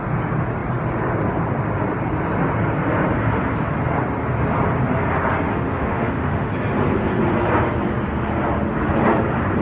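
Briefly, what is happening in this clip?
Jet airliner flying overhead: a steady rushing rumble of its engines.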